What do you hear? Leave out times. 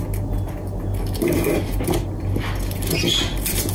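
A Eurasian red squirrel gnawing and tearing at the scales of a large cedar pine cone, giving scattered faint crackles, scrapes and taps.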